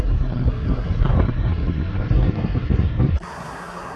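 Wind buffeting the microphone on the deck of a moving boat, over the rush of water. Near the end it cuts abruptly to a quieter steady low hum.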